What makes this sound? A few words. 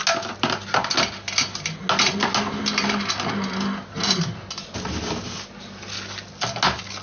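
kitchen utensils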